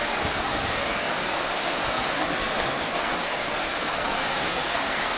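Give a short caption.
Steady rushing of flowing river water.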